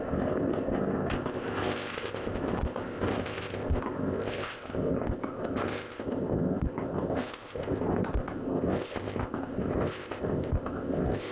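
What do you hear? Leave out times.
Fireworks going off all over a city: a dense, unbroken mass of bangs and crackling.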